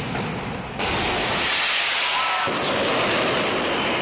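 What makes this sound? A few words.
fireworks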